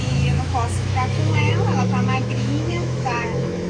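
A steady low engine hum, typical of a motor vehicle idling, under a woman's talking.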